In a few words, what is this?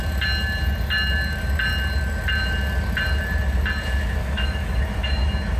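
locomotive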